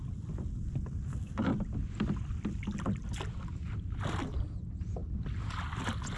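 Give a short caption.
Landing net scooping and sweeping through the water beside a kayak: irregular short splashes and knocks over a steady low wind rumble on the microphone.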